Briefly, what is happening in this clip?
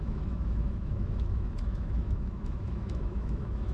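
Steady low rumble of wind and road noise on a bicycle-mounted action camera while riding.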